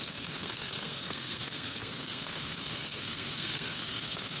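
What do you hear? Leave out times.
Food sizzling on the fire.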